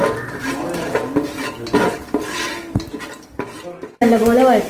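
A spatula scrapes and clicks against a non-stick pan as whole spices (cinnamon sticks, cloves, cardamom pods) are stirred in hot oil to roast. The sound cuts off abruptly about four seconds in, and a voice starts speaking.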